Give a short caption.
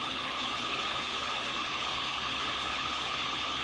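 Cincinnati tool and cutter grinder running, its diamond cup wheel grinding a carbide blank in a light one-thou finishing pass meant to bring up a shine. A steady, even hiss over the motor's hum, unchanging throughout.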